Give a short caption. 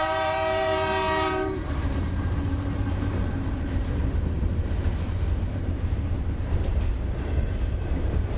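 Air horn of a BNSF GE Dash 9-44CW freight locomotive sounding the grade-crossing pattern.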